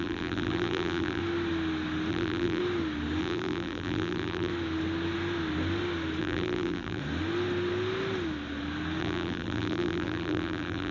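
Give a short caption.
Off-road 4x4 engine revving up and falling back again and again, the throttle constantly worked as the vehicle crawls over a rough dirt trail.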